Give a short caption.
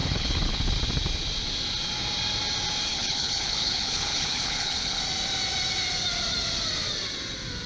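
Zip-line trolley's pulley wheels running along the steel cable.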